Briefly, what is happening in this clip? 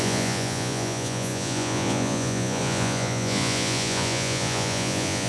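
Steady low hum over an even wash of background noise.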